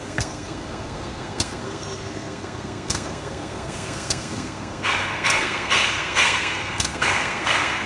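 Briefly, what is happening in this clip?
Automatic tin-filling and capping line running.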